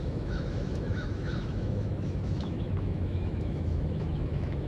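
A crow cawing a few times in the first second and a half, over a faint steady low rumble.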